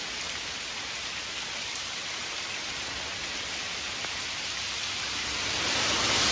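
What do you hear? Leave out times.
Steady rain falling on leaves and water, an even hiss.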